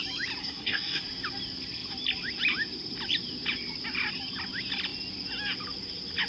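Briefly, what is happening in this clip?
Frequent short bird chirps and calls, many overlapping, over a steady high-pitched insect drone.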